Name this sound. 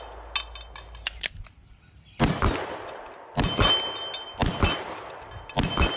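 revolver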